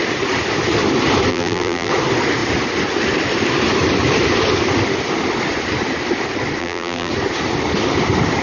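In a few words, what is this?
sea waves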